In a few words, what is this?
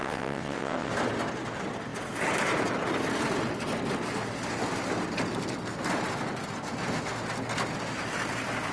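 metal sheet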